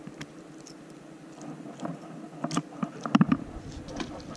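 Light taps and knocks on a wooden dock as a freshly caught Atlantic mackerel is handled and flops about, with a cluster of louder knocks and a thump about three seconds in.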